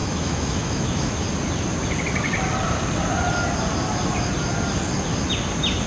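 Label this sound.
insects and birds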